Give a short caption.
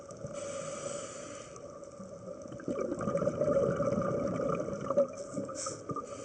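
Scuba diver breathing through a regulator underwater, about four breaths.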